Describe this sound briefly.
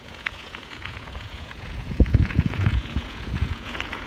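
Bicycle tyres rolling over a gravel path: a steady fine crunching crackle.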